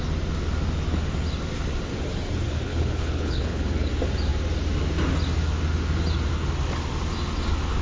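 Outdoor yard ambience: a steady low rumble and a thin high whine, with scattered short bird chirps.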